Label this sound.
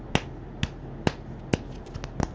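slime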